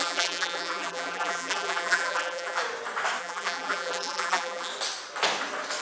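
Table tennis ball clicking back and forth off the bats and table during a rally, in quick, irregular succession, with a sharp hit right at the start.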